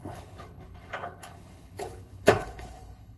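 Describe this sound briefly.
Hands handling and fitting a sheet-metal rear cover plate on a Cub Cadet garden tractor: scattered light clicks, rubs and taps.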